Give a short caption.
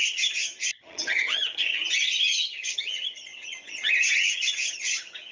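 A flock of cockatiels chirping and chattering continuously, with a few brief breaks.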